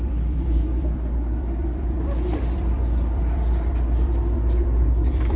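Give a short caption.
Steady low drone of a ferry's machinery heard inside its passageway.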